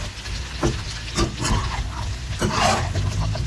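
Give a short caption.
Smoked squirrel meat sizzling in a pan as it is stir-fried in soy sauce.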